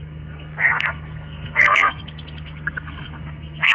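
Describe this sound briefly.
Female quail calling in a long run of short, sharp calls.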